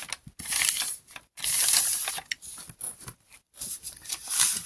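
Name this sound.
paper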